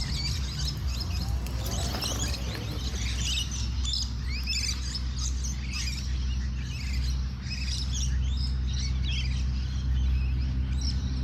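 Wild birds chirping and calling, many short calls overlapping, over a steady low hum. A little before the end the sound changes abruptly.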